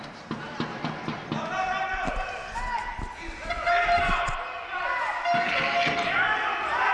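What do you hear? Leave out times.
A basketball being dribbled, bouncing again and again on the wooden floor of a sports hall during wheelchair basketball, with players calling out across the court.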